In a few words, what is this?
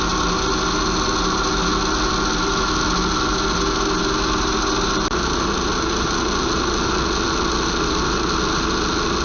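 electric motor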